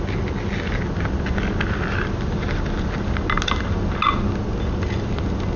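Clear acetate cake collar being peeled off the side of a cream-covered cake: a faint plastic rustle, then a few sharp crackles about three and a half seconds in and a brief squeak just after as the film pulls away from the cream.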